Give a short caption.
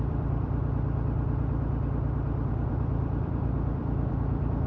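A narrowboat's diesel engine running at cruising speed with a steady, rapid beat.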